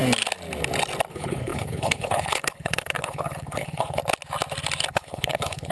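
A Kawasaki dirt bike crashes into brush: its engine revs fall away at the start, then dry branches crack and snap repeatedly as the bike and rider go down among the trees. Under the cracking, the engine keeps idling steadily.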